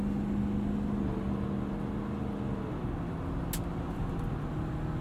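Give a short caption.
2017 Ford F-250 Super Duty's 6.7-liter Power Stroke turbo-diesel V8 heard from inside the cab while driving, a steady drone over road noise.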